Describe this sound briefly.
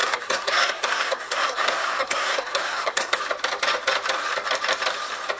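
HP 7475A pen plotter drawing a schematic: its pen carriage and paper drive whirring in quick start-stop moves, with rapid clicking throughout.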